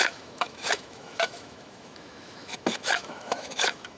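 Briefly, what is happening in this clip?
A mini parang's steel blade chopping down along a peeled wooden stick held upright on a log. It is a series of sharp, irregular chops.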